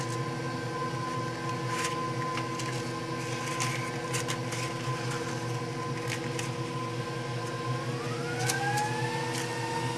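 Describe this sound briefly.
Paper cupcake liners rustling and clicking faintly as they are set into a metal muffin tin. Under them runs a steady machine hum.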